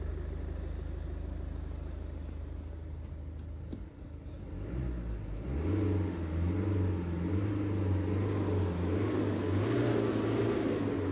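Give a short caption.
BMW 420d's four-cylinder diesel engine running through an M Performance / 440i-style exhaust: idling.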